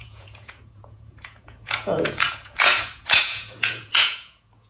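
Elite Force Glock 18C gas blowback airsoft pistol being worked by hand: about five sharp mechanical clacks in quick succession from about two seconds in, from its slide and magazine being handled.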